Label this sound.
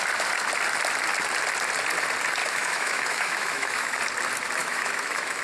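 crowd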